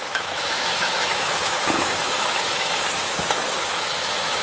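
Onion-tomato masala gravy sizzling steadily in a frying pan as chicken kababs are laid into it, with a few faint taps.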